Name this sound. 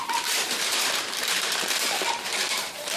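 paper tearing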